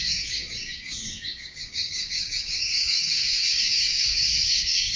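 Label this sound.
swiftlet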